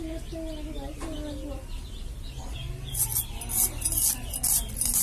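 A knife blade scraping in short, sharp strokes, about two a second, from about three seconds in, as garlic cloves are peeled against it. Before that, a wavering pitched call.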